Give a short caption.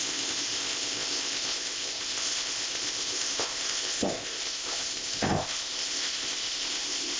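Salagubang (June beetles) sautéing with tomatoes in a frying pan: a steady sizzle, with a wooden spatula stirring and now and then knocking or scraping against the pan.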